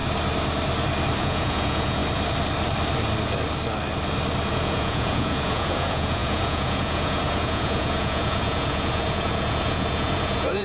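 A truck engine idling steadily, heard from inside the cab as a constant low hum.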